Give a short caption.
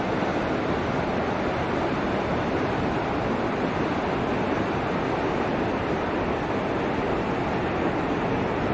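Steady, unbroken rush of the Krimml Waterfalls, heavy water falling and churning down a rocky white-water torrent.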